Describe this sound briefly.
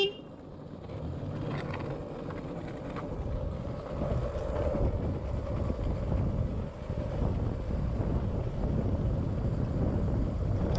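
Wind noise and tyre rumble from a KTM Duke 200 coasting downhill in neutral with its engine switched off, so no engine is heard.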